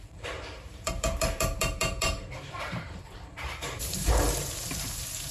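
A quick run of sharp ratchet-like clicks, then frying sizzle starting in a hot non-stick wok, with a dull knock and a wooden spatula stirring.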